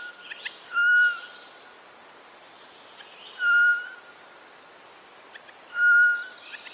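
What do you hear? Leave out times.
Eurasian jay (Garrulus glandarius) calling.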